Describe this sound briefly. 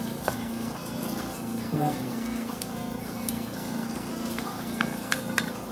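Low, steady background hum that pulses evenly, with a few faint clicks and ticks scattered through it.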